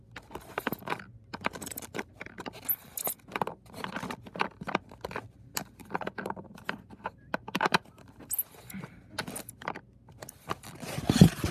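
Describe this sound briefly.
Styrofoam packaging tray and its plastic fittings being scraped, rubbed and clicked by hands working a 1:24 scale diecast car loose.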